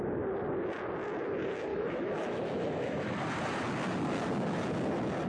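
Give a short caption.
Military fighter jets taking off at full power, including a twin-engine F-15: a loud, steady jet engine roar with wind buffeting the microphone.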